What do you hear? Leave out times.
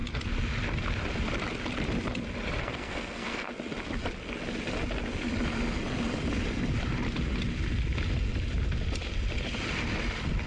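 A mountain bike rolling over rocky singletrack: tyres crunching over stones and the bike clicking and rattling, under a heavy low rumble of wind on the action camera's microphone.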